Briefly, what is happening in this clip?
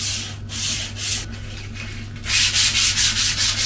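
Sanding of a bare aluminium motorcycle swingarm.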